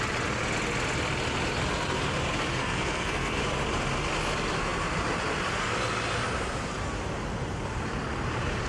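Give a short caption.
Steady street noise from road traffic, a continuous roar of passing vehicles without clear tones. It begins after a short moment of complete silence.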